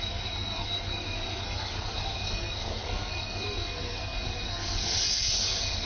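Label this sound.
diesel locomotive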